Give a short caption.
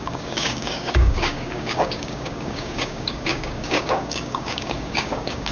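Close-miked chewing and biting of North Korean tofu rice, fried tofu pockets stuffed with rice and sauce: soft wet mouth sounds with many small clicks.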